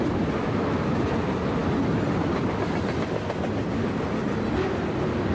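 Freight train of tank cars rolling past close by: a steady rumble of steel wheels on rail, with a few clicks near the end.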